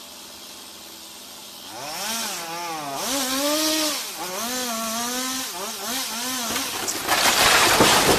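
A chainsaw revs up and down in repeated rises and falls as it cuts into a wooden barn roof. Near the end the roof caves in with a loud crashing rumble of breaking timber and falling debris.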